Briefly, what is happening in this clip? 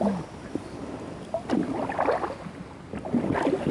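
Paddle strokes from a Grabner Holiday 2 inflatable kayak on calm water.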